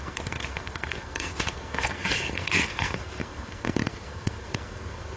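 Handling noise from a handheld camera being moved: scattered light clicks, taps and rustling, with the sharpest tap a little over one and a half seconds in.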